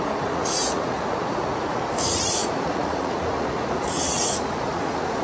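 Fly line pulled off a fly reel in four short tugs, each a brief high buzzing zip, over the steady rush of river water.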